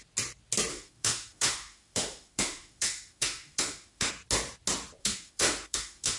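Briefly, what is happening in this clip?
Magnetic rods and steel balls clicking as they snap together.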